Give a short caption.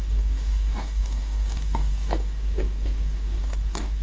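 Close-miked chewing and crunching of crumbly edible clay (Turkestan white and blue Uzbek clay with cream), giving many small sharp crackles, over a steady low electrical hum from the recording setup.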